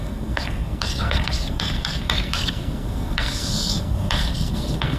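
Chalk writing on a blackboard: a string of sharp taps, about a dozen, as the chalk strikes the board at the start of each stroke, with one longer scrape about three and a half seconds in.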